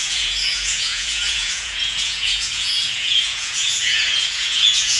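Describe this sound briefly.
A flock of caged cockatiels chirping and calling continuously.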